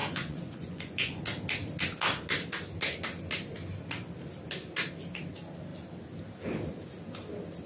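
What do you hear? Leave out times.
Hands patting and flattening a patty of raw spiced mutton mince between the palms.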